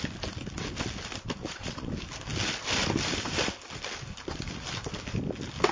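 A cardboard box of firelighters being torn open by hand, with rustling and crinkling of cardboard and packaging and a sharp snap near the end.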